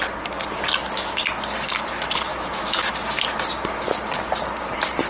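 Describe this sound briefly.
Close-up eating sounds: a person chewing food, with a dozen or so short, sharp crunchy clicks from bites and mouth sounds scattered irregularly over a faint steady background.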